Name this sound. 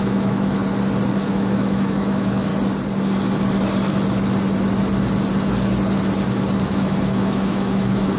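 hum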